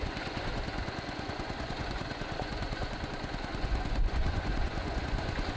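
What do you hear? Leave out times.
Honda Shadow 750's V-twin engine running as the motorcycle is ridden along a narrow, rough road.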